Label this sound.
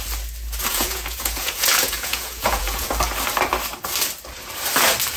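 plastic wrap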